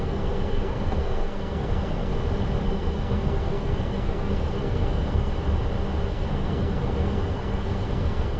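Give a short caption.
Airbus A320 flight deck noise while taxiing with the engines at idle: a steady rumble and hum.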